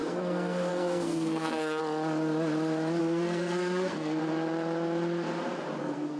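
Race car engine running hard at high revs as the car climbs, its note held steady. Brief breaks in the second half each drop the pitch, like upshifts.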